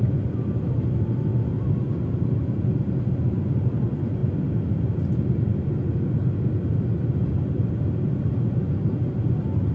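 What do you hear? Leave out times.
Jet airliner cabin noise heard from a window seat beside the engine during the landing approach: a steady, dense rumble of engine and airflow. A faint whine rides on top, shifting slightly up and down in pitch a few times.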